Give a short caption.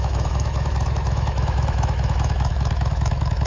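1989 Harley-Davidson Softail Heritage Classic's 1340cc Evolution V-twin engine idling steadily.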